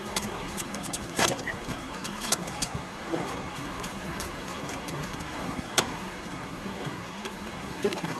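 A few light clicks and taps as plastic bento boxes and a spoon are handled, over a steady background rush of noise.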